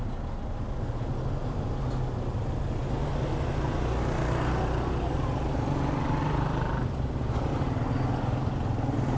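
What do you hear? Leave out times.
Riding noise on a Honda Click 125 scooter in traffic: a steady low rumble of wind and engine on the microphone, with other road vehicles around.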